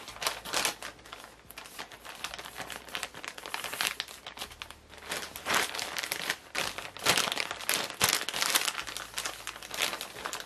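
Clear plastic Shein swimsuit packaging bag crinkling in the hands as a bikini is stuffed into it: an irregular run of rustles and crackles, louder in the second half.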